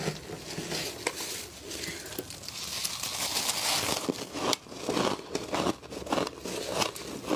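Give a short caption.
Thick freezer frost crunching and crackling as gloved hands scrape it loose, scoop it up and squeeze it, with falling crystals pattering.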